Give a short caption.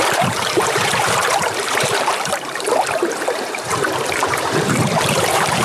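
Small wind-driven lake waves lapping and splashing against shoreline stones in a continuous wash of water.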